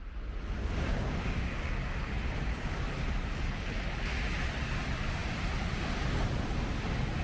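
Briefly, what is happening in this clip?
N700A Shinkansen passing through the station at speed without stopping.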